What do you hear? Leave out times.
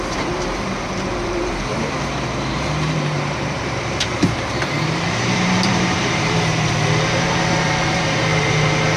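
John Deere 8235R tractor heard from inside its cab, running steadily while pulling a disc through the field.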